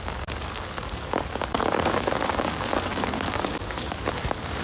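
Plastic tarp over a dugout shelter pattering and crinkling: a steady rain-like patter with many sharp ticks, and a louder burst of crinkling about two seconds in.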